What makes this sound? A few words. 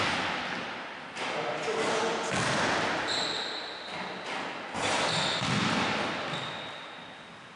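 basketball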